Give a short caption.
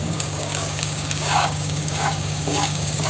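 Egg fried rice sizzling in a kadai on a high gas flame while a spatula stirs and tosses it.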